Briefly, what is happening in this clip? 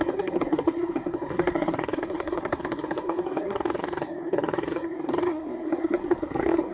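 Dirt bike engines running at low revs on a rocky trail climb.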